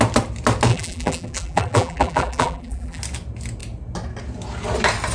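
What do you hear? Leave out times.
Irregular runs of sharp taps and clatter of a metal baking pan and a utensil against a stone countertop while cake batter is spread in the pan, over a steady low hum.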